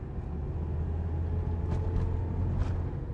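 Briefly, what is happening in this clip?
A 2009 Toyota Corolla driving, heard from inside the cabin: steady road and engine rumble.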